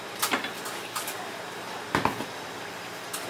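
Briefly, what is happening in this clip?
Large stand-mixer balloon whisk and steel mixing bowl clanking against each other: a few scattered clinks and a heavier knock.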